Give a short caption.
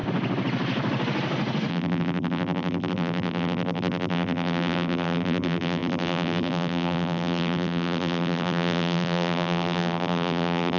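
Boeing CH-47F Chinook tandem-rotor helicopter flying past at low height, its twin turboshaft engines and two rotors giving a loud, steady noise.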